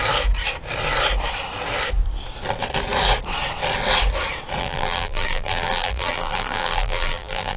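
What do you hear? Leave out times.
Round chainsaw file rasping across the cutters of a 3/8 pitch chain on a Stihl MS661, in repeated strokes as the teeth are hand-sharpened.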